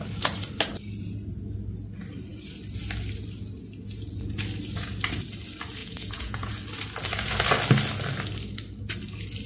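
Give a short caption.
Bare hands crushing and sifting a crumbly, powdery block mixed with confetti and glitter: a gritty crunching and rustling hiss with many small crackles, easing off in a few short lulls.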